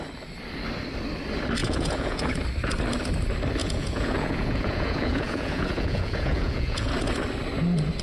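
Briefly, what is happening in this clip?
Santa Cruz Bronson mountain bike ridden down a rocky technical trail: tyres grinding over rock and dirt, with the bike rattling and clattering at every hit and wind rushing over the microphone.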